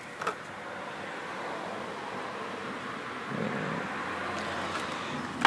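Handling noise: a sharp click at the start and a softer one just after, then a faint steady hiss, with another click near the end.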